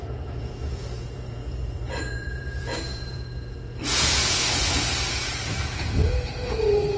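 Hankyu commuter train standing with its doors shut: a sudden burst of compressed-air hiss about three and a half seconds in, typical of the air brakes releasing before departure, lasting about two seconds. It is followed by a low thump and a steady whine from the traction motors as the train starts to pull away.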